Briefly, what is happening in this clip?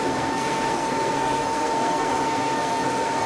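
Single-engine propeller airplane's piston engine and propeller running steadily, heard loud from inside the cockpit, with a constant high whine over the drone.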